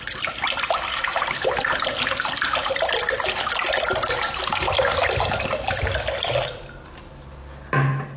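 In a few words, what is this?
pouring liquid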